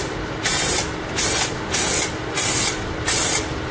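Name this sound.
spray can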